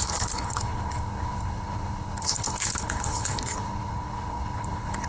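Crinkling and crackling of the plastic sleeves and stickers on lithium-ion battery cells handled in the hands, in two short spells: one at the start and one from about two to three and a half seconds in. A faint steady high whine runs underneath.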